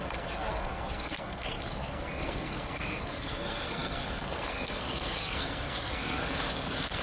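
Meadow ambience: low wind rumble on the microphone, faint repeated chirping calls, and a few sharp clicks as the tag is handled and fastened to the roe deer's leg.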